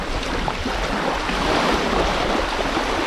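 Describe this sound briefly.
Small waves washing against a reservoir shore, with wind buffeting the microphone.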